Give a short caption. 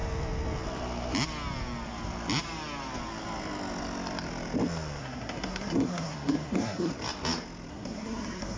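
Dirt bike engine revving, its pitch sweeping up and back down.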